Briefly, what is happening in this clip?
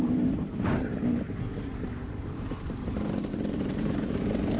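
Dirt bike engine running under throttle, its pitch rising and falling as the rider works the throttle, with wind noise on the helmet-mounted microphone.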